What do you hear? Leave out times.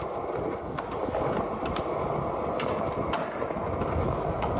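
Skateboard wheels rolling on concrete, broken by many sharp clacks of the board popping and landing.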